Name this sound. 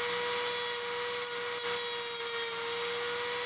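rotary tool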